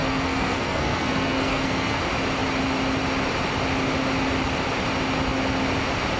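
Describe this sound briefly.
Twin electric motors and propellers of an MFD 1800 twin RC plane in steady cruise, heard from the plane's onboard camera.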